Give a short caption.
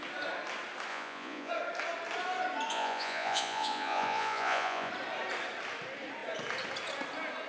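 Live game sound in a basketball gym: a basketball bouncing on the hardwood and scattered sharp knocks among voices echoing around the hall.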